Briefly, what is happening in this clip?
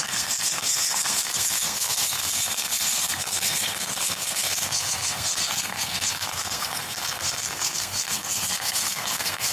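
Steady patter of rain and drizzle: many small drops tapping on leaves and bark, a dense crackling hiss that swells and eases.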